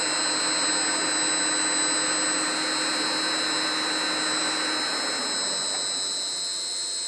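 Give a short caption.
Industrial machine tool working a large metal ring, with a steady high whine throughout.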